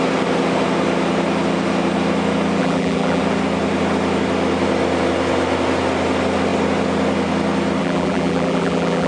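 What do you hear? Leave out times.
Beechcraft Queen Air's twin piston engines and propellers running steadily in descent, heard inside the cockpit as an even drone with several steady low tones.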